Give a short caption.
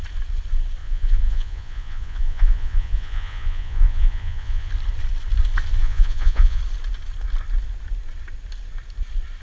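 Mountain bike ridden fast downhill on a dirt and rock forest trail: wind buffets the camera's microphone in a constant low rumble, with tyre noise and scattered knocks and rattles from the bike over the rough ground.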